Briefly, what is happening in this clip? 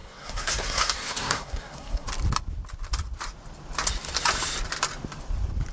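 Scrap metal and debris rattling and clanking as someone rummages through a dumpster, with many irregular sharp knocks and clatters.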